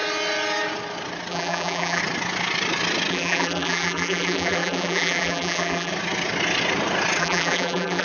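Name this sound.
train horn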